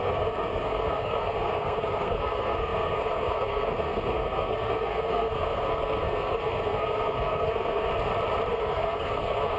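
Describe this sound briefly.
Steady rush of wind and tyre noise on a bike-mounted camera riding at speed in a road-cycling group.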